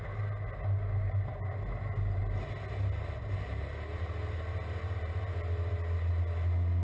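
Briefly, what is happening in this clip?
Crate sportsman dirt race car's V8 engine running at speed, heard from inside the cockpit, its note rising and falling.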